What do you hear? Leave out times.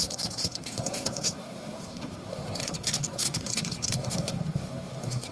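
Whittling knife slicing thin shavings off a small hand-held wood carving: a long run of short, crisp cuts and scrapes, often several in quick succession.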